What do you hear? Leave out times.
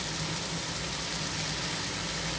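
Chicken pieces sautéing with tomato and onion in oil in an aluminium pot, a steady sizzle throughout.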